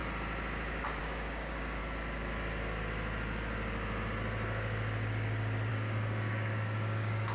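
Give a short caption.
Caterpillar AP300 asphalt paver's diesel engine idling steadily, with a low hum that swells a little now and then.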